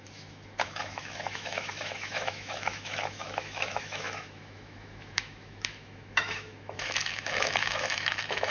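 Mustard seeds crackling and popping in hot sesame oil in a pan, the tempering for the pickle. Scattered single pops at first, thickening into a dense crackle about six and a half seconds in. The oil is at the moderate heat the cook wants, so the seeds splutter slowly.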